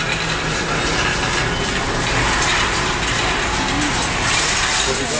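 Big-box store background noise: a steady hiss with faint, indistinct voices.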